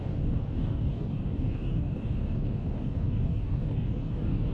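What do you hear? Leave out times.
Inside the cab of a Ram 1500 with the 5.7 Hemi V8, cruising at about 165 km/h: a steady low drone of engine, tyre and wind noise.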